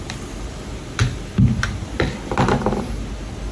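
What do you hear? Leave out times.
Parts of a Braun hand blender clicking and knocking as it is taken apart: a run of about ten sharp clicks, with two heavier knocks.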